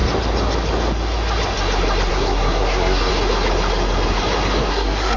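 Homemade helicopter's Volkswagen Beetle air-cooled flat-four engine running steadily, its rotor turning overhead, a dense rough sound with a heavy low rumble.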